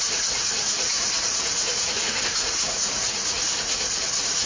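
Wire whisk beating egg yolks with sugar in a stainless steel bowl: a steady rhythmic swishing and scraping, about four to five strokes a second. The yolks are being blanched, beaten pale with the sugar, for pastry cream.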